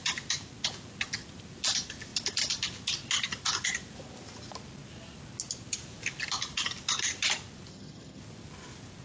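Computer keyboard typing, in two bursts of quick keystrokes: one over the first few seconds, a second about six to seven and a half seconds in, then a couple of faint clicks near the end.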